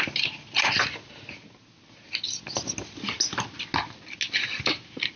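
Picture book being handled and its pages turned: a scatter of short, crisp paper rustles and light taps.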